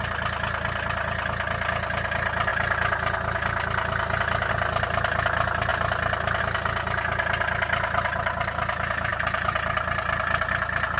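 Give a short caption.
Mercedes G W460 300 TD turbodiesel engine idling with a steady, even pulse.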